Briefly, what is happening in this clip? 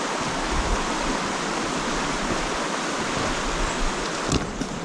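Steady rushing of a mountain river over its gravel bed.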